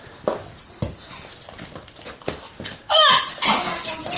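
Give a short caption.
A baby babbling and laughing, mixed with adults' quiet talk and laughter.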